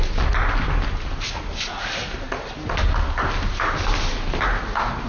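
Table tennis rally: the celluloid-type ball clicking sharply on the table and off the rubber-faced paddles, a quick, uneven series of pings, a few every second.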